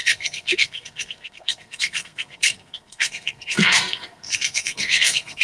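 Fine sandpaper rubbing the edges of a dried air-dry clay penguin pin: quiet, irregular short scratching strokes, with a slightly longer, louder scrape about three and a half seconds in.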